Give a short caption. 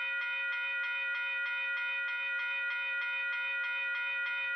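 A level-crossing warning bell rings steadily throughout.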